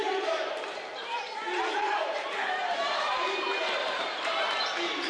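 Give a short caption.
Live basketball game sound on a hardwood court: a ball bouncing, with short squeaky glides and players' voices echoing in a large arena.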